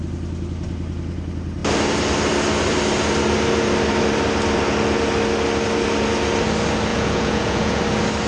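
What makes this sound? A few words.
engine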